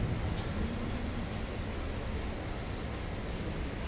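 Heavy rain falling: a steady, even hiss that holds at one level throughout.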